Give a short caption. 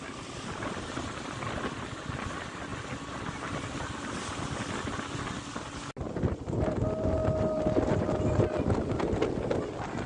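A speedboat's outboard motor runs steadily at speed, with water rushing past the hull and wind buffeting the microphone.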